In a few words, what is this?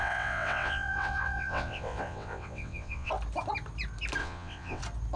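chicken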